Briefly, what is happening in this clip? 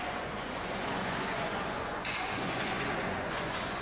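Ice hockey play in an indoor rink: several sharp knocks and cracks of sticks and puck against the ice, boards and glass, each ringing out in the hall.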